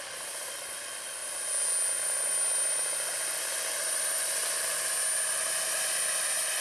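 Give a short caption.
Turbine-powered RC scale Bell 206B JetRanger III model helicopter in flight: a steady high turbine whine over the rotor noise.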